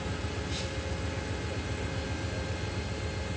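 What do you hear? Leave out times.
Steady low rumble and hum of a standing Amtrak passenger train with its diesel locomotives idling.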